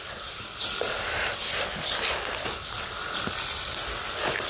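Almost quiet: faint rustling of dry straw and stubble with a few soft clicks, about a second, two seconds and four and a half seconds in.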